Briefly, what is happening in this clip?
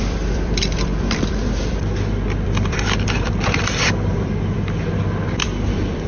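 Groceries being taken off store shelves and out of a freezer: short clinks, scrapes and rustles of cans and packaging being handled.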